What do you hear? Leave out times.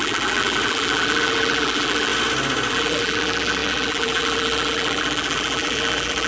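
Perkins diesel engine of a Wacker Neuson ST45 skid steer in runaway: it runs on out of control, at a steady pace with a steady whine, and will not shut off with the key.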